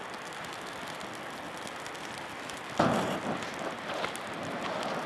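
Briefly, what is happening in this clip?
Steady rushing noise of flowing river water.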